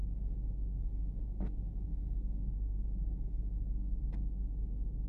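Steady low mechanical hum, with two light clicks about three seconds apart as laundry is handled on a wooden drying rack.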